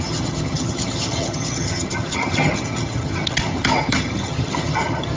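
Soft rustling of blankets as dogs shift on a bed, over a low steady hum, with a quick run of four sharp clicks a little after three seconds in.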